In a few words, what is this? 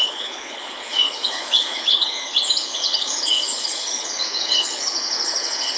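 bird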